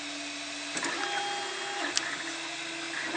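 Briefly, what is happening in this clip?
MakerBot Replicator 2 3D printer running a print, its stepper motors humming as the extruder head traces the part's first outline. The hum holds one pitch.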